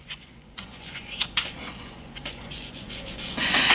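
Hands rubbing and pressing freshly glued paper card flat on a cutting mat: a light, papery rubbing with a few small taps, louder for a moment near the end.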